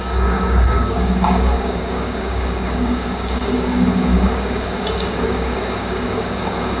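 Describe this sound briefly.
About nine sharp clicks spread irregularly, several coming in quick pairs, over a faint steady low hum.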